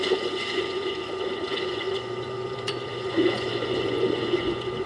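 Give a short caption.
African elephants wading and splashing in a waterhole.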